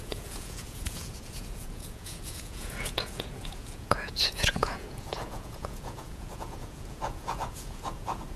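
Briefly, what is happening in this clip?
Soft, close-up rustles and small taps of a cloth tape measure being handled next to the microphone, with quiet whispering.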